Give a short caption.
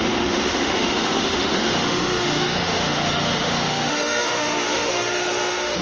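Gasoline engine of a Craftsman two-stage snowblower running steadily just after a cold start.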